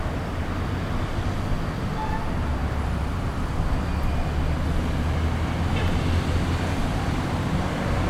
Cra., Medellín, Belén, Medellín, Antioquia, Colombia - Parqueadero de noche
Los grillos con los carros son los sonidos mas permanetes, en este de brea y saflato mojados por la lluvia, por lo cual se siente mucha calama en la compocion.